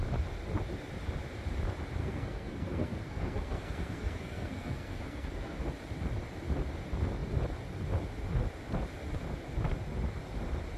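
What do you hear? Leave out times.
Moderate sea waves breaking and washing onto the shore, over a steady low rumble.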